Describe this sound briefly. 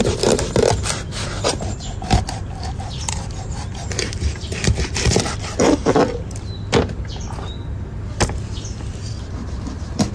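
Kitchen knife work on food: sharp clicks and scraping and cutting strokes.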